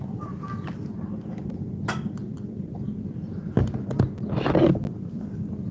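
Steady low outdoor background hum with scattered small clicks, then a cluster of knocks and rustling from about three and a half seconds in, the loudest just before the end, as the camera is handled and moved.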